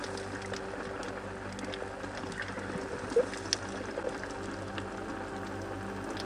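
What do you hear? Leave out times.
Underwater ambience.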